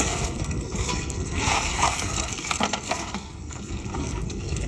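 Wind buffeting the phone's microphone over a steady rush of surf, the rush swelling about two seconds in.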